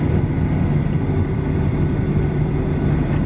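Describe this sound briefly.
Cabin noise of a Boeing 737-800 taxiing after landing: the CFM56-7B engines at idle give a steady rumble with a low hum and a faint high whine.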